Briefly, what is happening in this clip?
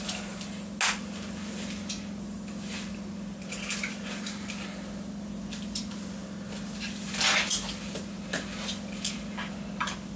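Short, sharp plastic clicks and knocks of an airsoft gas blowback magazine being reassembled, the gas magazine body pushed and snapped back into its polymer outer shell.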